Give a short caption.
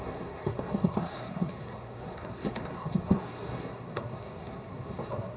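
Light clicks and taps of fingers handling small parts on a 3D printer's hot end.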